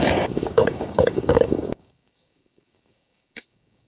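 Freshly boiled ribbon pasta lifted dripping from the boiling pot and slapping into a metal pan: a few wet splats and water drips over a steady hiss. About halfway through the sound cuts off abruptly to silence, with one faint click after it.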